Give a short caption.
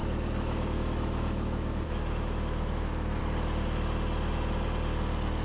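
Trailer refrigeration unit's diesel engine running steadily and loudly close by, with an even, unchanging tone while its engine hours are read before it is stopped.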